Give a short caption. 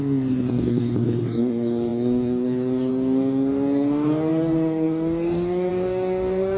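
Triumph Street Triple 675's inline three-cylinder engine through an Arrow 3-2 exhaust with dB-killer, heard from the rider's seat while riding.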